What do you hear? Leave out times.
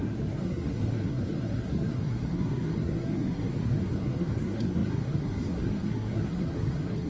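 Steady low rumble of jet engines and rushing air inside an airliner cabin, heard from a window seat beside the engine on the descent to landing.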